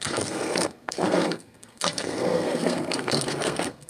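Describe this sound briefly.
Small plastic Littlest Pet Shop figurines and props being handled and slid across a tabletop: bursts of scraping and rustling.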